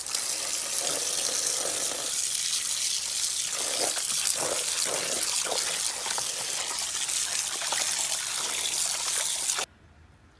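A stream of water pouring and splashing into a plastic basin of raw chicken feet, with sloshing as a hand swishes the feet around to wash them. The pouring cuts off suddenly near the end.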